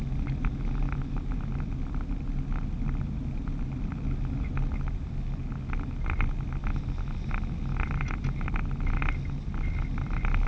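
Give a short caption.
Vehicle driving at cruising speed on a paved highway, heard from inside the cab: a steady low engine and road rumble with frequent small clicks and rattles.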